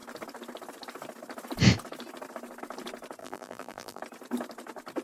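Fast, continuous pattering taps with one heavier thump about one and a half seconds in.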